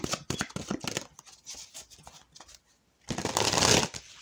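Tarot cards being handled and shuffled by hand: a run of quick card clicks and flicks, then a louder burst of rustling shuffle about three seconds in.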